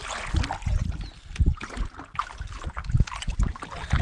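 Double-bladed kayak paddle strokes through calm lake water: blades dipping and pulling, water splashing and dripping off them, with irregular low knocks, the heaviest near the end.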